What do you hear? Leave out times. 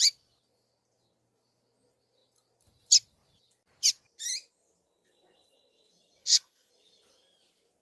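Female double-collared seedeater (coleiro) calling.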